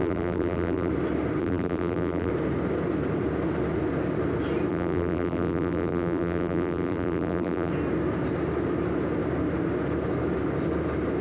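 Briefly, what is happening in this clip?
Steady engine and air noise of an airliner in flight, heard from inside the passenger cabin: an even, unbroken low drone.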